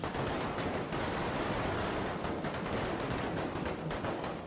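Devils' firework spark fountains on fire forks going off together: a dense, rapid crackle of many small bangs, thinning out and fading about four seconds in.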